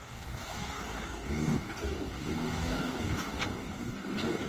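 Off-road 4x4 competition vehicle's engine running under load, getting louder about one and a half seconds in, with a few sharp knocks in the second half.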